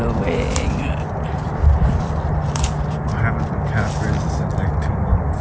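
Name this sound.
footsteps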